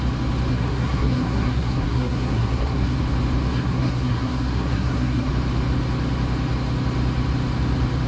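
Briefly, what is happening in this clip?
Engine of a MAN A20 Lion's City Ü bus idling steadily with the bus at a standstill, heard from inside the passenger cabin.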